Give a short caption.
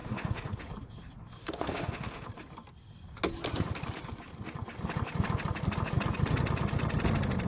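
Troy-Bilt push mower's small single-cylinder engine starting after being primed with fuel.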